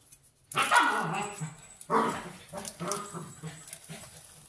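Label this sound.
dog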